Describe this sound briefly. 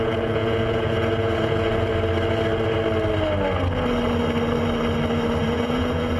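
Speedboat engine running under way, with wind and water rushing past the open-air microphone.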